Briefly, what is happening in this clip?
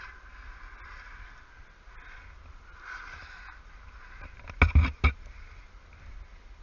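A climber's pack and gear scraping and knocking against granite while squeezing up a narrowing crack.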